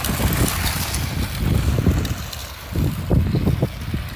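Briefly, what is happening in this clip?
Brushless WPL C24 RC truck driving over loose gravel.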